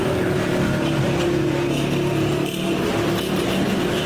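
A motor-vehicle engine running steadily close by, over general street traffic noise, with a low steady hum.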